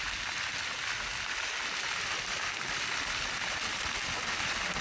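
Ground-level plaza fountain jets splashing steadily into a shallow pool, with a bicycle riding through the water and splashing near the end.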